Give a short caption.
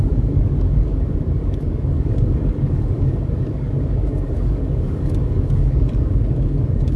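Steady low rumble of a car driving, engine and tyre noise heard from inside the cabin.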